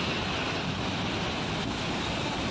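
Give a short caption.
Rushing floodwater.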